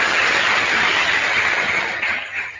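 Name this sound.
applause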